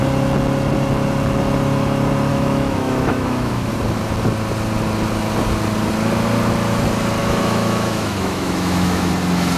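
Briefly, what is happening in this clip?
Motorboat engine running at speed while towing an inner tube, its pitch stepping and dipping a few times.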